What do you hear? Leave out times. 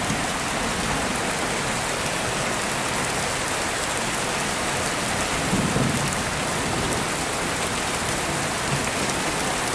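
Steady rain with deep rolling thunder, heard through an open window.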